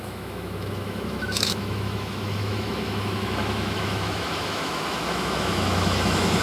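FS D445 diesel-electric locomotive approaching at the head of a regional train, its diesel engine a steady low hum that grows louder as it nears.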